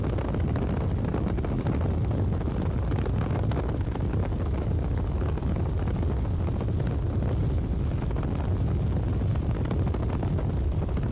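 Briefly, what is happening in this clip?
Helicopter in flight heard from aboard: a loud, steady drone of engine and rotor.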